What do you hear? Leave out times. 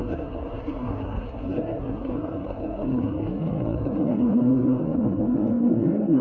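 Enduro motorcycle engine revving up and down as the rider works the throttle over the dirt trail, heard from on the bike.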